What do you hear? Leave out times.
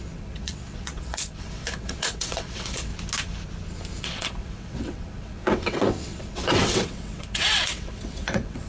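Scattered clicks, knocks and clinks of hand tools and small metal and plastic parts being handled.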